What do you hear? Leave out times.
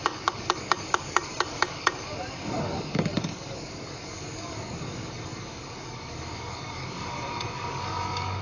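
Ratchet wrench clicking as it turns a bolt inside the crankcase of a Bock FK40 bus air-conditioning compressor.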